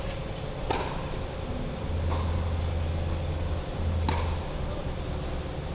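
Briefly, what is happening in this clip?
Tennis ball being struck with a racket and bouncing on a hard court: several sharp pops at uneven intervals, over a low steady rumble.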